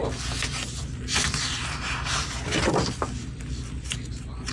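Loose paper pages being handled and slid over one another: soft scrapes and rustles with a few light clicks.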